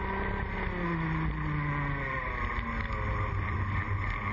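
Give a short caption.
Rotax Max Junior 125 cc two-stroke kart engine at racing speed, heard from onboard: the revs climb in long rising whines and drop sharply several times as the kart brakes into corners and accelerates out again.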